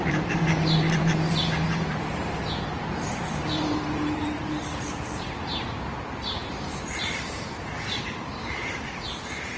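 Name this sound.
duck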